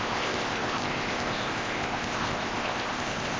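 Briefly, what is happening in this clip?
Steady rushing of a flooded river's flowing water.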